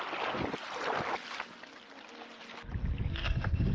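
Kayak paddle strokes, the blades splashing into the water several times. After about three seconds this gives way to wind buffeting the microphone, with water slapping against the moving kayak's hull.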